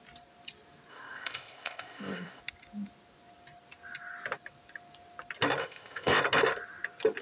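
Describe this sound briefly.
Small plastic parts of a toy train engine clicking and tapping irregularly as they are handled and fitted back together.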